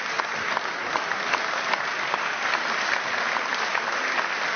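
Audience applauding: a steady clatter of many hands clapping.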